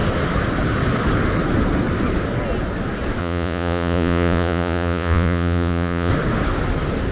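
Small surf washing steadily onto a sandy beach, with wind rumbling on the microphone.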